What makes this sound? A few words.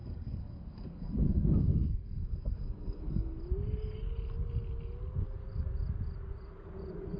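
electric scooter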